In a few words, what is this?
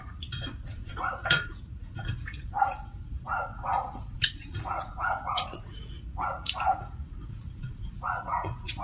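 dog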